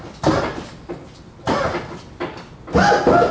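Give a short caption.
Lowrider hydraulic suspension on a Ford Thunderbird being worked from the switches.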